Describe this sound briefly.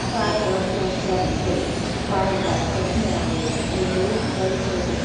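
Electric 1/10-scale RC cars racing on a carpet track, their motors whining in short rising and falling glides as they accelerate and brake, over the background chatter of a crowded hall.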